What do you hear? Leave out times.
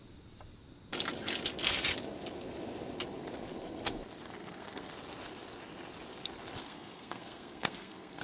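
Light clicks and taps of chopsticks and dishes.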